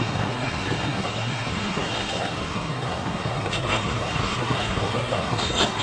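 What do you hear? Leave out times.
Steady street traffic noise from passing motorbikes and cars.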